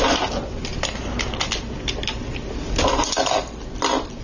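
Plastic Lego pieces clicking and clattering as loose parts are picked from a pile and pressed onto a train car's base: a run of sharp clicks with a few louder rattles.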